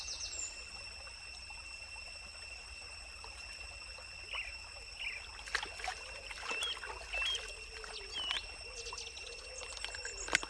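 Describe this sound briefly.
Stream water trickling.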